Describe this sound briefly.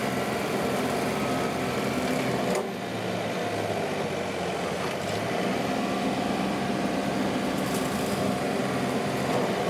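John Deere 2038R compact tractor's three-cylinder diesel running steadily under load, with the loader-mounted Hardee hydraulic rotary mower spinning and chewing into a small tree's limbs and trunk.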